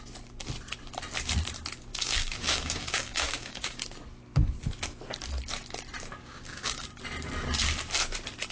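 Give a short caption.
Trading-card pack wrappers crinkling and tearing as packs are opened and the cards inside are handled, in irregular crackles.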